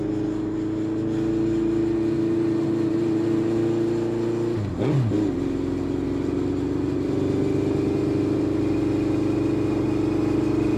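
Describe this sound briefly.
1975 Honda CB750Four K6's air-cooled inline-four engine running as the motorcycle is ridden on the road.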